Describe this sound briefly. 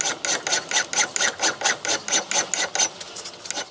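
A hand file rasping across a brass hammer head in quick, even strokes.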